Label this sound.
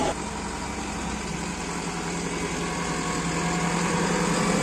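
backhoe loader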